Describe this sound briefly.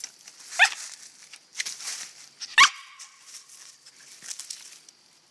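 Havanese dog snuffling at a log among dry leaves.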